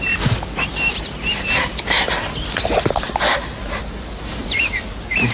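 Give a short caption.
Brown bear feeding on mushrooms in low vegetation: faint chewing, snuffling and rustling with scattered small clicks, and a few bird chirps in the background.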